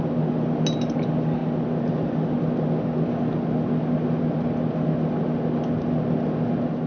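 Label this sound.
ratchet wrench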